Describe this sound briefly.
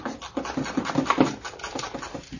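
Ratchet clicking in quick runs as bolts are backed out of a riding mower's engine shroud.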